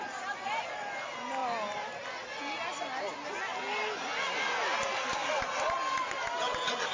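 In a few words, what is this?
crowd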